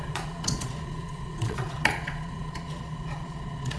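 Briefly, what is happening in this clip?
Scattered small clicks and knocks from a screwdriver and fingers working on the metal parts and plastic housing of an opened slide projector.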